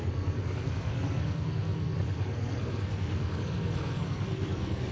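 Double-decker express train running, heard from inside the coach: a loud, steady rumble and rush of travel noise.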